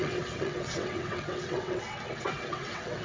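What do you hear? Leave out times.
Water hitting hot oil in an aluminium pan.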